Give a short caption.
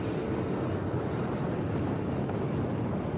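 Steady, loud rumble of a low-flying Black Hawk helicopter's rotors, mixed with wind buffeting the microphone.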